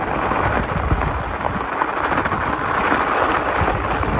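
Steady rushing rumble of a fat bike being ridden on a snowy trail: wind on the handlebar microphone, and the fat tyre crackling over packed snow.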